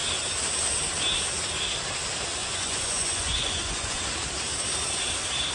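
Summer forest ambience: a steady high-pitched insect buzz with faint repeated chirps, over a low, fluctuating rumble of wind on the microphone.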